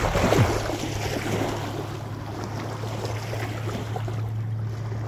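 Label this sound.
water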